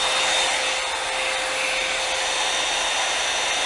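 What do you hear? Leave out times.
Revlon One-Step hair dryer brush running: a loud, steady rush of blown air with a motor whine.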